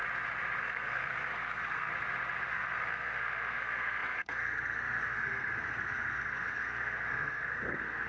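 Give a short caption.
A loud, steady mechanical drone like a running engine, with a low hum beneath.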